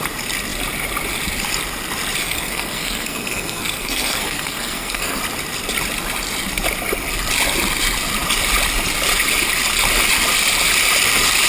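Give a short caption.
Sea kayak moving through open ocean under paddle: water rushing and splashing along the hull and paddle blades dipping.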